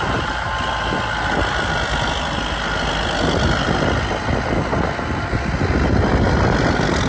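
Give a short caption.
Kubota M9540 tractor's diesel engine running and revving up and down under load as its front loader works a pile of sugar beets.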